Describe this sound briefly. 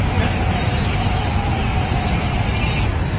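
Outdoor ambience: a steady low rumble with faint, brief bird chirps scattered through it.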